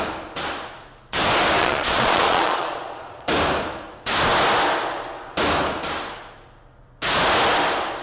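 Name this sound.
pistol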